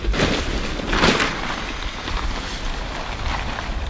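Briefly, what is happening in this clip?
Tent zippers pulled and nylon tent fabric rustling in several separate strokes.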